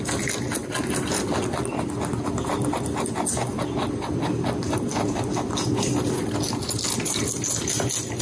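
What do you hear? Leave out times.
Two lop-eared rabbits chewing fresh salad leaves.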